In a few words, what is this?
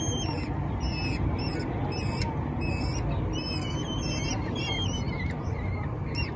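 kestrel chicks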